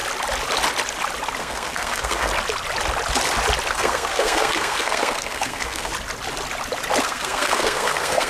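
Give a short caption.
Small lake waves lapping against a rocky shoreline: a steady wash of water with frequent small splashes.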